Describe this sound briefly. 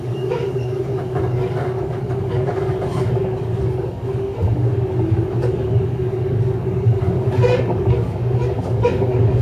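JR 103-series electric train running, heard from inside a Kuha 103 cab car coupled next to the motor car: a steady drone and whine from the MT55 traction motors and running gear, with occasional clacks of wheels over rail joints.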